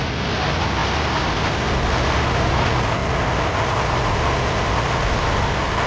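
A motor vehicle's engine runs steadily, with a low rumble under a constant rush of driving and wind noise.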